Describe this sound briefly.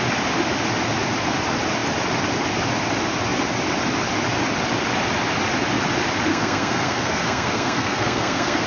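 Small waterfall splashing down a rock ledge onto stones: a steady rush of falling water.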